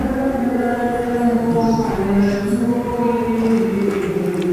Soundscapes > Other
007A 091116 0435-2 SP Procession at Santuario del Saliente
Procession at Santuario del Saliente. Recorded in June 2025 with a Yamaha pocketrak c24. Fade in/out applied in Audacity. Please note that this audio file has been kindly recorded by Dominique LUCE, who is a photographer.
holy, ladiessong, Nuestra-Senora-del-Saliente, mass, field-recording, Catholic, women, religion, prayer, sanctuary, voice, procession, atmosphere, ambience, male, soundscape, believers, priest, religious, church, female, singing, Spain, sparrows, chanting, praying, men